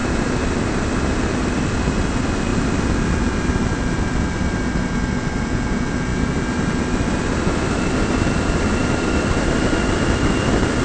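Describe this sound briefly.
Onboard sound of an E-flite Pitts electric RC model biplane in flight: the steady whine of its electric motor and propeller over wind rush on the camera, the whine wavering in pitch.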